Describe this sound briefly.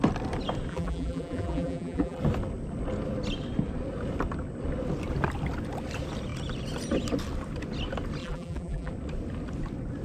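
Water and wind noise around a fishing kayak under way.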